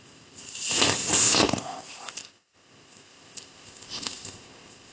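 Handling noise right at the microphone as hands move a plastic model horse against the phone: a rustle with two sharp clicks in the first two seconds, then a few faint rustles.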